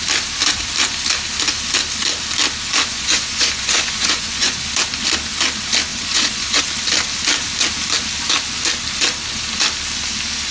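Hand-twisted pepper grinder grinding black pepper, clicking about four times a second and stopping near the end. Cabbage and onions sizzle steadily in the frying pan underneath.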